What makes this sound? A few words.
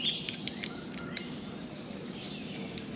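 birds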